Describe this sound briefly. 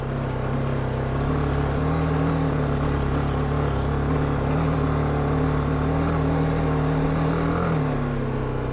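BMW G310GS's single-cylinder engine pulling steadily under load up a sandy dirt track.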